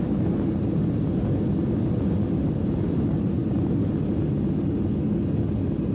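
Steady low rumble of a jet airliner heard from inside the cabin as it rolls along the runway after landing: engine and wheel noise, with no clear change in pitch or level.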